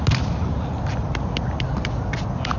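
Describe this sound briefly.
A volleyball being struck by players' hands and forearms during rallies: about eight sharp smacks, spaced irregularly, over a steady low background hum.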